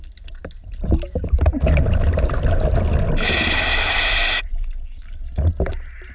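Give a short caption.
Underwater sound of a scuba diver's regulator.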